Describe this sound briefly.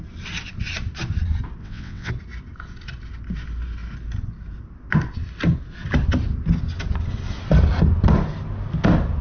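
Wooden frame boards being handled and fitted together: wood scraping and sliding against wood, broken by irregular knocks and clunks as the routed pieces are pushed into their joints.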